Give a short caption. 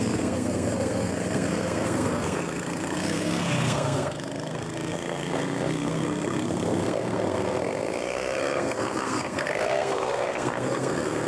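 Classic racing motorcycle engines at full throttle. The pitch rises as they accelerate and drops back at each gear change.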